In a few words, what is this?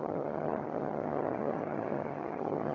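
wind noise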